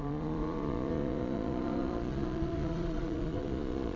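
Kawasaki ZX-10R inline-four engine pulling under way, its pitch rising slowly for about two seconds, then a brief break in the tone and a steadier note.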